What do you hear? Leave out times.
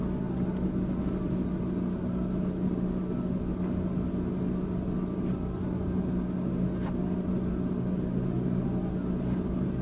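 A steady, unchanging low machine hum with a few faint clicks.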